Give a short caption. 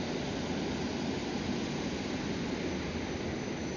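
A yellow-and-blue SKM suburban electric multiple unit passing along the platform track.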